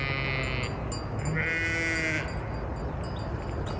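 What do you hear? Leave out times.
Sheep bleating: two long calls.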